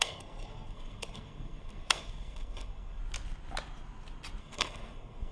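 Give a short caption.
A plastic soft-plastic lure packet being handled and opened by hand.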